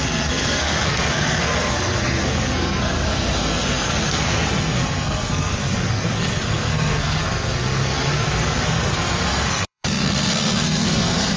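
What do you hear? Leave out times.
Street traffic noise from cars passing and running on a wide city road.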